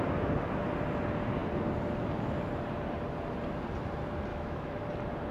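Airbus A330-200 jet engines at taxi power, a broad steady rush fading gradually as the airliner moves away, with a thin steady whine underneath from about half a second in.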